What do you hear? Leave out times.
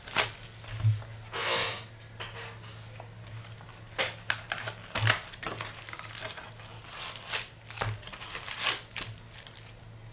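Hands opening a sealed cardboard Topps Chrome trading-card box and pulling out and stacking its foil card packs: irregular crinkling, scraping and tapping. A steady low hum runs underneath.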